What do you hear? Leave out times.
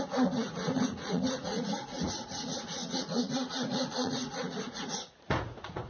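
A hand file rasping in rapid, even strokes across the dented metal of a petrol tank.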